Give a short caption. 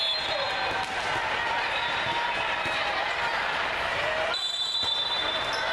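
The din of a busy indoor volleyball tournament hall: many voices and players' calls, with volleyballs being struck and bouncing on the courts.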